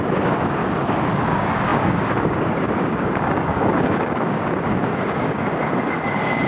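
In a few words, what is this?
airliner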